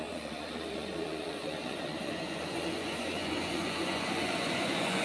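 Diesel engine of a sand-loaded light truck working hard up a steep climb. It gets gradually louder as the truck approaches.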